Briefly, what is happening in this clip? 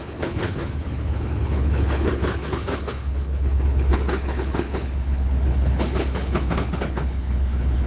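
Freight train rolling past, its wheels clicking steadily over the rail joints.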